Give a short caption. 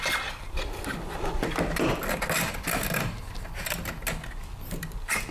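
Abrasive belt being fitted onto a 2x72 belt grinder that is switched off: faint rubbing of the belt against the wheels and frame, with scattered light clicks and knocks as the grinder's arm is handled.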